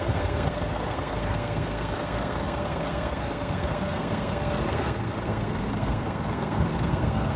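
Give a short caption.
Scania R490 bulk truck's 13-litre six-cylinder diesel engine running steadily.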